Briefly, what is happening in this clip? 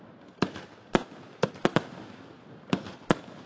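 Fireworks display: aerial shells bursting in a continuous, irregular run of sharp bangs, often several in quick succession, with a steady rumble and hiss between them.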